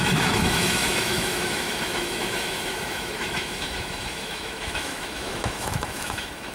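Double-decker passenger train running away down the line just after passing, its wheel and rail noise fading steadily. A few sharp clicks come near the end.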